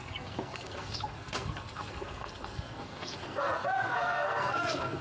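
Ducklings peeping in short, faint chirps. A louder bird call starts about three and a half seconds in and lasts over a second.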